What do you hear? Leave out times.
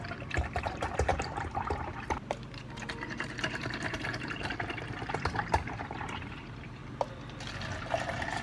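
Green tea latte poured from a pitcher into tall clear plastic cups: a steady splashing stream, rising in pitch as a cup fills, with a few light clicks of the cups and pitcher.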